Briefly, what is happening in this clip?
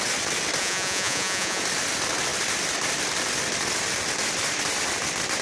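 A Mandarin 2000 roll of red firecrackers going off as it burns along the ground: a dense, unbroken rattle of rapid bangs at a steady level, like machine-gun fire.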